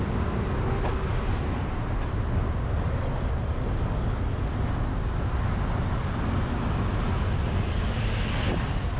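Wind rumbling on a bike-mounted camera's microphone while cycling on a city street, mixed with tyre and road noise. A brighter hiss builds near the end.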